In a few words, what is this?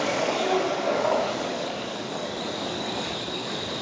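train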